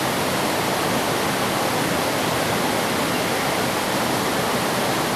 灰瑤子溪, Tamsui Dist., New Taipei City - Stream
Stream, Bird sounds
Zoom H2n MS+XY